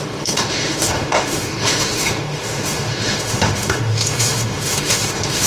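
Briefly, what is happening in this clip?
Hands kneading freshly oiled pizza dough in a stainless steel bowl: faint, irregular sticky clicks and slaps of the dough.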